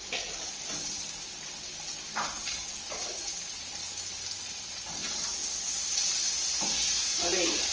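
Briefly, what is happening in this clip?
Beans frying in a steel frying pan, with a steady sizzle.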